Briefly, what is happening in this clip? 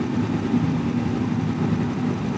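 Steady low background hum with a constant pitched drone, unchanging throughout.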